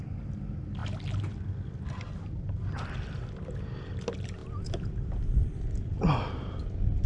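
A hooked black drum splashing at the water's surface in short bursts as it is reeled in, over a steady low rumble of wind and water.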